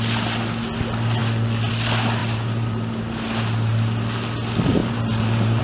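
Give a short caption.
Motor of a small wooden fishing boat running at a steady, even hum while under way. Wind hisses on the microphone and water rushes along the hull.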